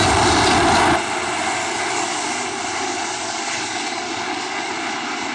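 A field of 410 sprint cars running together on a dirt oval, their methanol-burning V8 engines blending into one continuous drone. It is loudest at first and drops off sharply about half a second in, then carries on steadily at a lower level.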